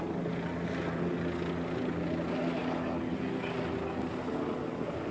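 Steady, even drone of a running engine, with a few held tones in the low-middle range and no breaks.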